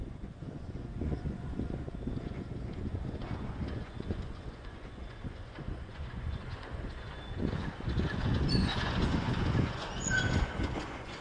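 Movement noise from a handheld phone carried along a city sidewalk: irregular low thumps and rumble from footsteps and handling. It grows louder about seven and a half seconds in, with a few short high squeaks, then eases near the end.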